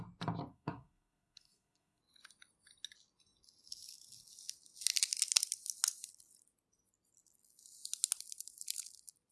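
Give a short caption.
Metal garlic press crushing garlic cloves: several bursts of crunching as the garlic is forced through the holes, with a few sharp clicks and knocks between them.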